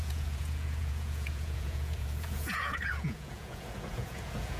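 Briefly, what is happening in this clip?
Vehicle engine running at low speed, heard from inside the cab, as it drives through a shallow creek.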